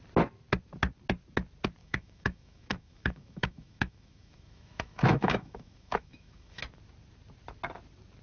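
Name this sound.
knocking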